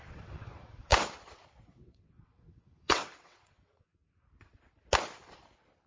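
Pistol fired one-handed: three shots, about two seconds apart, each a sharp crack with a brief echo.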